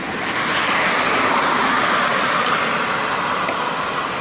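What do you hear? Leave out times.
A road vehicle passing by.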